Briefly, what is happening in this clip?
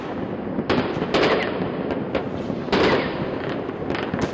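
Fireworks and firecrackers going off across a city: a dense crackle of distant bangs.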